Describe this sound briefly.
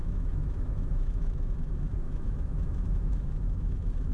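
Perodua Myvi 1.5 H hatchback heard from inside the cabin while driving: a steady low rumble of engine, road and tyre noise, unchanging throughout.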